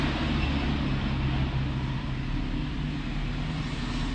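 A steady motor-like hum with a rushing background noise, unchanging throughout.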